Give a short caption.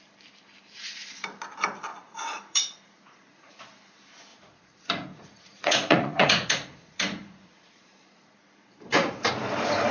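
Several sharp metallic knocks and clanks, as a workpiece is set up in a metal lathe's collet chuck.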